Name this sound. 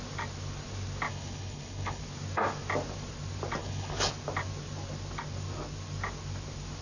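clock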